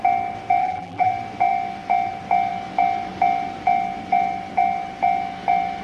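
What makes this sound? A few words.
level crossing bell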